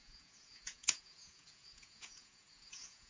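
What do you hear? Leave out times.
An insect trilling steadily, high-pitched and faint, with a scattering of sharp clicks and snaps through it.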